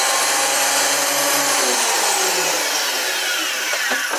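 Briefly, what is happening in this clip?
Makita benchtop thickness planer running steadily.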